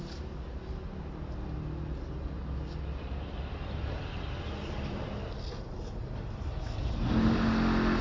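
Steady low engine rumble of machinery running, growing louder for about a second near the end.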